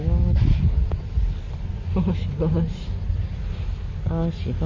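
Insects chirping in a steady high-pitched pulse, about three chirps a second. A low bump about half a second in is the loudest moment.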